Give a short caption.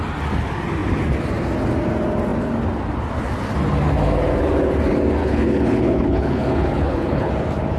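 Road traffic: cars driving past one after another.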